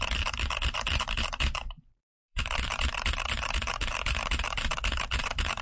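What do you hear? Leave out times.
Fast typing on a mechanical keyboard fitted with Flaming Skull Ice Blue tactile switches: a dense, rapid stream of keystroke clacks.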